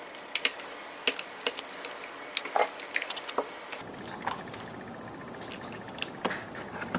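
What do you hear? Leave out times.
Irregular sharp clicks and scrapes of a hobby knife blade working against a model car as it prys out the small clear plastic headlight lenses.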